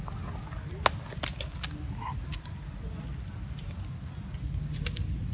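A macaque chewing and biting off leaves: scattered sharp clicks and snaps, the loudest just over half a second in, over a steady low rumble.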